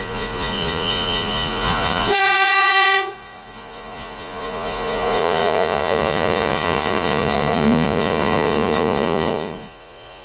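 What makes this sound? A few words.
railcar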